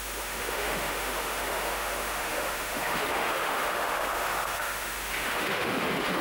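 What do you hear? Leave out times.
Small waves washing onto a beach.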